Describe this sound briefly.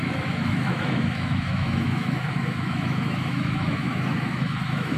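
An engine running steadily: a constant low hum with a faint high whine over it.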